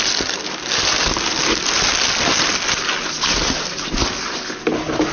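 Plastic wrapping crinkling and rustling as a padded backpack is pulled out of it and lifted from a cardboard box, an uneven run of crackly handling noise.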